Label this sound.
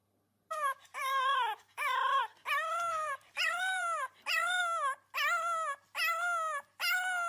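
puppy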